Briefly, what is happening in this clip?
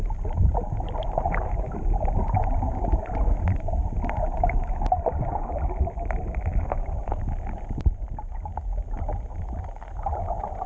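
Muffled underwater noise of a submerged camera: a steady low rumble of water moving around the housing, with many faint scattered clicks and crackles.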